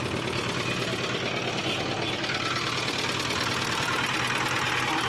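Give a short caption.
Belt-driven sugarcane crusher running steadily, its motor humming and its geared steel rollers grinding through stalks of cane as they are fed in.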